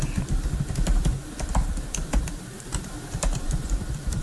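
Typing on a computer keyboard: a run of irregular key clicks, some louder than others.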